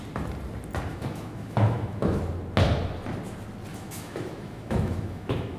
Dpto. Prehistoria y Arqueología - Facultad de Filosofía y Letras, 28049 Madrid, España - People going up/down stairs
This recording shows the distinctive sounds of the stairs inside the faculty made by people walking through them.
You can hear:
- Sounds of steps going up and down stairs
- Some crackling sound from the stairs
- Feet crawling
Gear:
Zoom h4n
- Cristina Ortiz Casillas
- Erica Arredondo Arosa
- Daniel Daguerre León